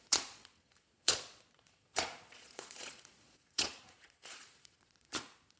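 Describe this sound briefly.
Hands kneading and squeezing a thick lump of glossy slime mixed with clay, making irregular sharp pops and crackles as the sticky mass is folded and pressed.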